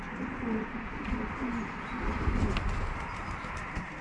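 Racing pigeons cooing at the loft: many short, overlapping coos, over a low rumble that swells about halfway through.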